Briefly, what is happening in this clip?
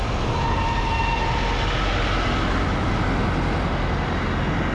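Steady rumble of wind on the microphone and city traffic noise heard from a moving bicycle.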